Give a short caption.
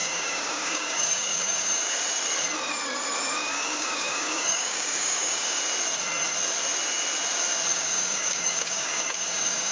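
Electric motor of a kitchen food processor driving its meat-grinder attachment as fresh herbs are pushed through, running steadily with a high whine.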